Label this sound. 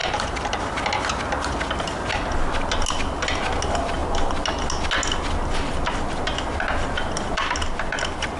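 ratchet wrench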